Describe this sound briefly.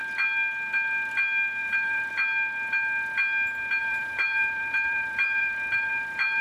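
AŽD ZV-02 electric level-crossing bell ringing loudly.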